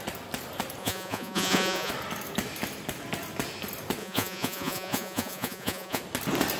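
Boxing gloves smacking a double-end bag in a fast, uneven run of punches. Sharp hits come about three or four times a second.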